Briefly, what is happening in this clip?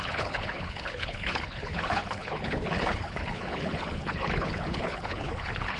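One-person outrigger canoe under way: water rushing along the hull, with the splash of a single-blade paddle dipping in and pulling through on each stroke.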